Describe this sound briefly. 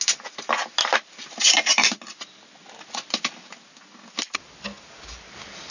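Wooden boards handled on a wooden workbench: scattered light knocks, taps and rubs as they are picked up, slid and set down.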